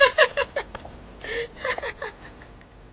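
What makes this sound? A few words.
door slam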